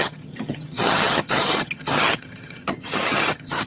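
An aerosol can of brake cleaner sprayed onto a rear brake caliper bracket in several short hissing bursts, to clean it before the new pads go in. The last burst ends just before the close.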